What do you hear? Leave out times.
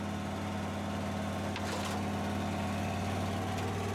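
Off-road vehicle's engine running steadily while driving, heard from inside the cab.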